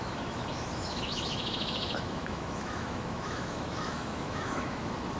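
Steady outdoor background noise with a bird's short, rapid rattling call about a second in.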